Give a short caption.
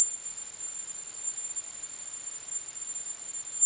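A steady 7313 Hz sine-wave test tone: one pure, high-pitched whistle held at constant pitch and level.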